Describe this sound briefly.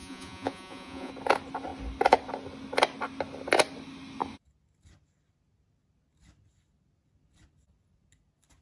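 Scissors snipping through coarse burlap (jute) fabric in a quick series of cuts over a steady low hum.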